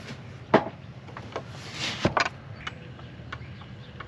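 A few sharp knocks and clatters of things being handled, the loudest about a second in, with a short rustle and two more knocks around two seconds in.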